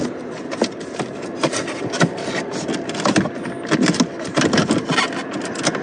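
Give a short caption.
Irregular plastic clicks, knocks and rattles from hands working the Lexus CT's factory screen housing and its wiring connectors back into the dashboard.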